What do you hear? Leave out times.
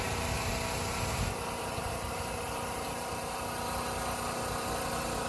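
A steady mechanical hum made of several held tones over a low, uneven rumble.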